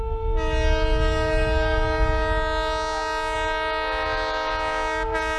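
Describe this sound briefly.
Diesel locomotive's multi-chime air horn sounding a chord of several notes.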